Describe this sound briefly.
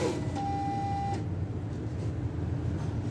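BCA cash deposit ATM handling the deposited banknotes.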